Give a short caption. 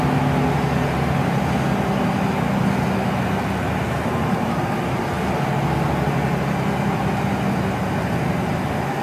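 Scania Wright Solar single-deck bus travelling at a steady speed, heard from inside the passenger saloon.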